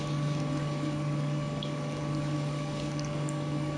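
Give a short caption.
Steady low electrical hum from the model volcano's water fogger and pump, with a fainter steady higher tone above it, faint liquid squishing and scattered small clicks.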